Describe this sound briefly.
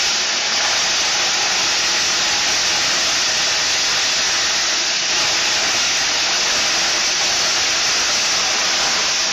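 A two-input electric corn sheller running loud and steady while maize cobs are fed in by hand. Its drum strips the kernels in a continuous rushing noise, with a faint motor hum underneath.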